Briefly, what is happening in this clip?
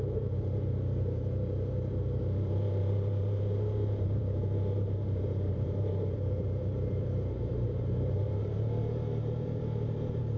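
Side-by-side UTV engine running at a steady low speed along a rough dirt trail, heard from inside the cab, its pitch stepping up and down a little now and then.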